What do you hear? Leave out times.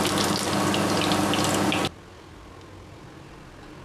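Okra pakodas deep-frying in hot oil in a steel kadai: a sizzle with scattered crackles and pops.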